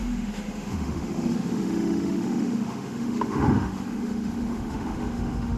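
A motor vehicle's engine running, its low hum swelling to its loudest about three and a half seconds in and then easing off, like a vehicle passing on the road.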